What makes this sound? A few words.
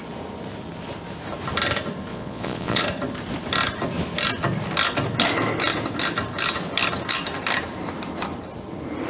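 ratchet wrench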